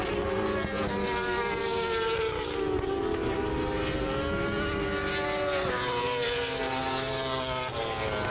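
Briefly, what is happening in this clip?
World Superbike racing motorcycles passing at speed, several engine notes overlapping. The notes rise and fall as the bikes change gear and go by.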